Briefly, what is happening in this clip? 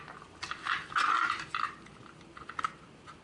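A utility knife and a tape-wrapped key being handled as the blade cuts the tape away from the key.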